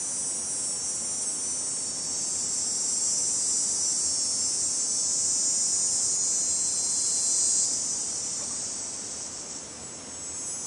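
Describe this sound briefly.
Steady, high-pitched insect chorus from the creek banks.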